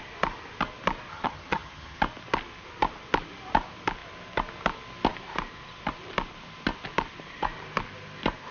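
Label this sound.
taps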